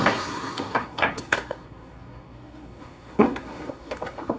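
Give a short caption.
Metal clanking and rattling in several irregular bouts, some ringing briefly, as metal hardware and tools are handled at the underside of a Jeep's transmission.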